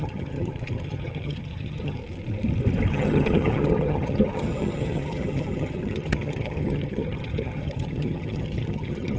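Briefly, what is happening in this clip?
Underwater recording of scuba divers breathing: exhaled bubbles from their regulators gurgle over a steady low rumble.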